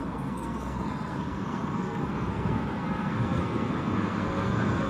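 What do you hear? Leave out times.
Electric city tram running on street track, coming closer and passing by.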